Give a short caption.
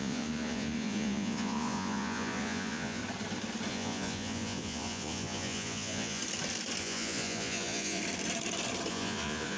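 ER9T electric multiple unit pulling away: a steady low hum.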